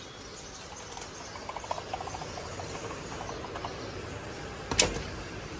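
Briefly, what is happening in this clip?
Outdoor ambience through an open balcony window, with faint bird chirps.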